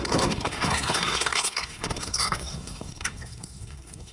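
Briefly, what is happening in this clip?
Glass bottle full of water beads clinking down concrete steps and shattering.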